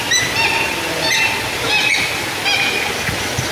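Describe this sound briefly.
Birds calling.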